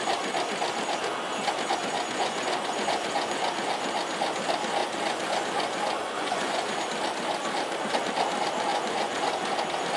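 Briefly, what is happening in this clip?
A multi-head computerized rhinestone fixing machine running, its many heads setting hotfix rhinestones onto fabric with a steady, rapid mechanical clatter of dense clicks.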